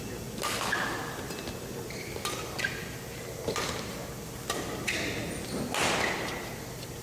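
Badminton rally: sharp racket strikes on the shuttlecock, about one a second, echoing around a large hall, with short squeaks from the players' shoes on the court mat between hits.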